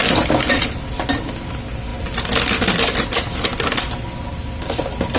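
Kitchen things clicking and clattering in quick bursts as they are handled on a countertop beside a stainless steel bowl with chopsticks in it, three bunches of clicks in all.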